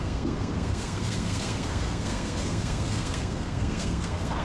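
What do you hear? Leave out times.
Supermarket background noise: a steady low rumble and hum, as from refrigerated displays and ventilation.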